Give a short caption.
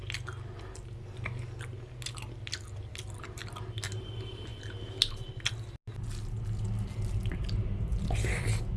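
Close-miked chewing of a handful of pulao rice, with many sharp lip-smacking clicks over a low rumble.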